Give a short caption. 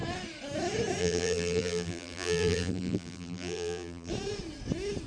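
Nitro RC car's small two-stroke glow-fuel engine revving up and down over and over as it is driven, its pitch rising and falling with each opening and closing of the throttle.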